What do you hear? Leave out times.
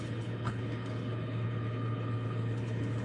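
Boeing 787 jet engines running at taxi power as the airliner rolls past.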